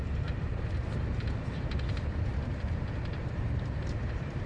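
Passenger train running at speed, heard from inside the carriage: a steady low rumble with a few faint clicks scattered through it.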